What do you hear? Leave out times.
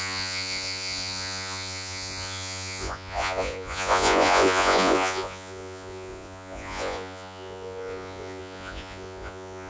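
Fly reel's ratchet clicking in short bursts as line is wound in on a hooked trout.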